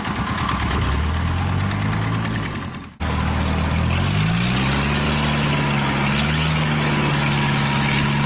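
Engine running and rising in revs to a steady pitch; it cuts off abruptly about two and a half seconds in. Then the engine of a tracked rice-hauling carrier revs up and runs steadily.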